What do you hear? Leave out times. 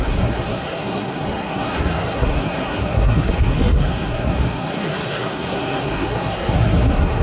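Jet engines of an Airbus A350-900, its Rolls-Royce Trent XWB turbofans, running steadily with a faint whine, over irregular low rumbling surges.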